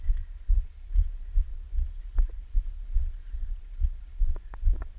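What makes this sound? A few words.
footsteps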